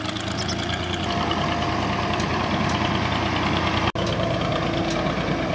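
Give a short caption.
Tractor's diesel engine running steadily at low revs.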